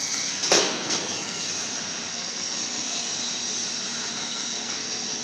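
Electric gear motors of a heavy welding rotator running steadily, driving the lead screw that moves the roller stands along the base, with a faint steady whine over the mechanical noise. A single sharp knock comes about a second in.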